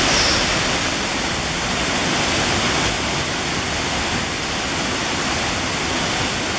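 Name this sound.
river water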